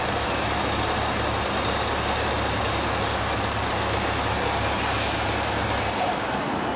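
Heuliez GX417 natural-gas city bus engine running with a loud, steady drone and hiss during a hard start. The low drone drops away about six seconds in.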